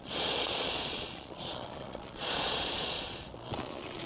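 Air hissing out of a red padded sleeping mat as it is pressed and rolled up, in two bursts of about a second each, followed by a short click.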